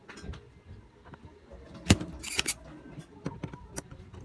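A spring-loaded desoldering pump snapping once, about two seconds in, as it sucks molten solder off a joint on a circuit board. Small clicks and rattles of the tools being handled follow.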